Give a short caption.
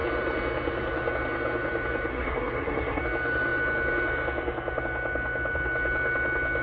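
Shortwave signal on 12220 kHz received in AM on a Yaesu FTdx10: a set of steady tones over a rapid pulsing background that sounds like the Russian Woodpecker radar, with band noise. Its origin is unknown, perhaps a jammer or some other utility signal.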